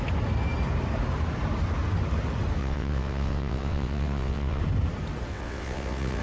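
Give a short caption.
Steady low rumble of street traffic and idling vehicle engines.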